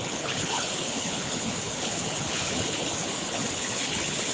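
Fast mountain river rushing over boulders in white-water rapids, a steady, unbroken rush of water.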